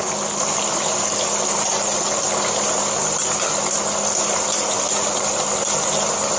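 Chicken pieces frying in oil in a karahi: a steady bubbling sizzle with a few faint pops, the meat still giving off its water over a medium-to-high flame.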